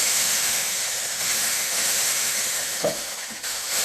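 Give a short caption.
Electric hand blender with a whisk attachment whirring as it beats eggs and sugar in a bowl.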